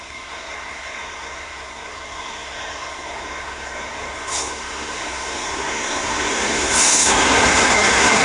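Class 66 diesel-electric locomotive running light, its two-stroke V12 engine growing steadily louder as it approaches and draws level, with a steady engine tone. A short hiss sounds about halfway through.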